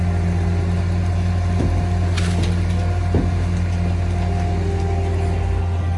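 Skid-steer loader's engine running steadily under load, a constant low drone, with a brief hiss about two and a half seconds in and a few light knocks.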